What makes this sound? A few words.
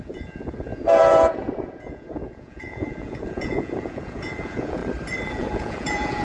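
train horn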